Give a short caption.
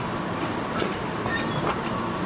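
Ice cream bar production line running: steady machinery noise with a faint whine, broken by irregular metallic clicks and clatter from the conveyor carriers and moulds.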